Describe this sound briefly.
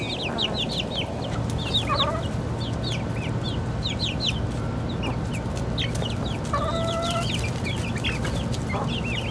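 A small flock of hens and young chicks feeding, the chicks peeping in quick, short, high chirps throughout.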